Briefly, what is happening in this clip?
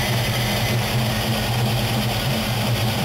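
Supercharged 350 small-block Chevy V8 with a 4-71 Roots blower running at idle, loud and steady.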